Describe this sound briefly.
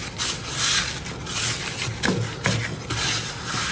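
Paper towel dampened with rubbing alcohol rubbed back and forth over the hard, cured epoxy surface of a glitter phone stand, making a series of soft, irregular swishing strokes.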